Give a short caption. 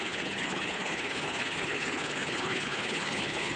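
KAI CC 206 diesel-electric locomotive running under power as it hauls a passenger train slowly past, a steady engine and rolling-stock noise.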